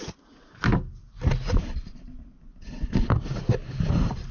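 Plastic tub of wood wax being handled: a sharp knock about a second in, two more soon after, and a cluster of clunks near the end.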